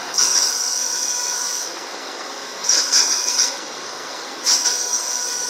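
Electric motors of an exoskeleton's shoulder joints whirring in three bursts as the arms are driven up and down, each burst a high mechanical whine with a fainter lower tone, starting sharply.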